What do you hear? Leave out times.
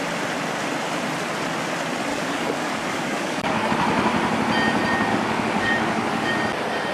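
Fast-flowing floodwater rushing over a flooded road causeway, a steady rush of water.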